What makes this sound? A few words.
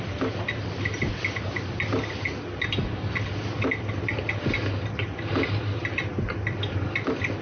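coffee dripper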